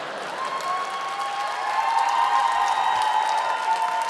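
Studio audience applauding and cheering after a sung punchline, a steady patter of clapping with a few drawn-out voices over it.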